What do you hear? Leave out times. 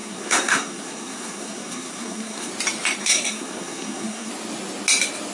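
Light, scattered clinks of kitchen utensils against crockery, about seven short sharp knocks in all, over a faint steady hum.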